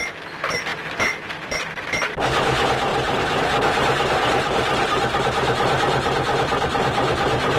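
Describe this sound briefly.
Belt-driven sawmill machinery running.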